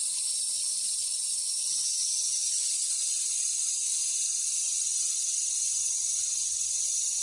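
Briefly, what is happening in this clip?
Vertical glass-drilling machine's bit grinding into glass, a loud steady high hiss over a faint motor hum.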